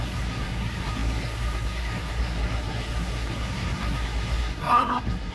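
Steady low rumble of a moving car heard from inside the cabin: engine and tyre-on-road noise while driving. A brief voice cuts in near the end.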